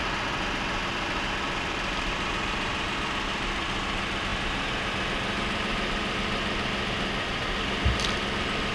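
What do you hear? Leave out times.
Ford Police Interceptor Utility's engine idling steadily.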